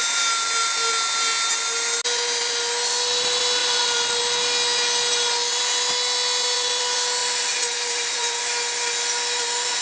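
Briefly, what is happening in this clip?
Handheld rotary tool spinning a small abrasive disc against a bare die-cast metal model-car body: a steady high motor whine with the scratchy rasp of the disc on the metal, dipping briefly a few times.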